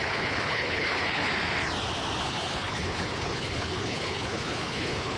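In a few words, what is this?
dam spillway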